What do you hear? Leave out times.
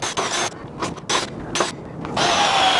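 Porter-Cable 20V cordless drill boring into a wooden beam, running in several bursts with a steady motor whine, stopping and starting between runs.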